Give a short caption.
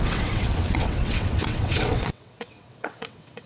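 Chopsticks stirring and clicking against a stainless steel Sierra cup over a steady outdoor noise.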